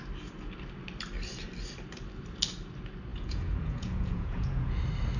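Sauced, cooked crab being picked apart and cracked by hand: scattered small clicks and snaps of shell with wet squishing, and one sharper crack about two and a half seconds in.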